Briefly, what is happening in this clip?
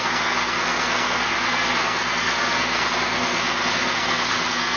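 Boat engine running steadily while the boat is underway, a constant drone with the rush of water and wind beneath it.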